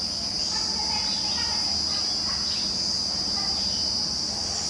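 Domestic sewing machine running steadily and faintly while topstitching a kurti's V-neck, under a constant high-pitched whine.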